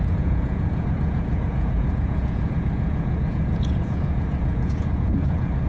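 Narrowboat diesel engine running steadily with a low, even thrum. A single short bump sounds about five seconds in.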